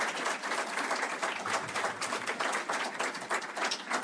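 Audience applauding, a dense run of many individual claps.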